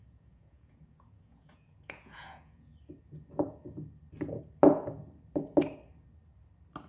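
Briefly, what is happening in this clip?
Someone biting and chewing chunks of dry brown clay: sharp crunches and crackles as the clay breaks between the teeth.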